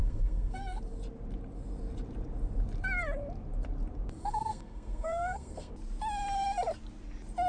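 A Chihuahua whining and crying in about six short, high-pitched calls, some rising and some falling in pitch, with a longer held whine near the end.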